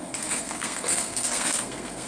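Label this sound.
paper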